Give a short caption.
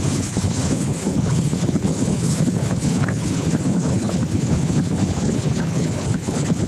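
Strong wind buffeting the microphone, with water rushing and spraying past a windsurf board sailing fast across choppy water. The noise stays steady throughout.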